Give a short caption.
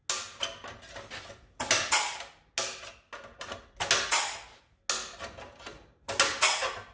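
Handheld pneumatic punch/flange tool punching spot-weld holes along the edge of a sheet-steel repair panel.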